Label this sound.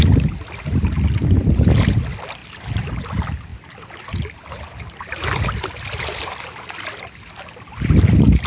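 wind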